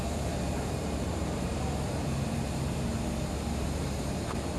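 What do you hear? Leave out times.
Steady low rumble and hiss with a faint hum, from the running aerial cable car line and its station machinery.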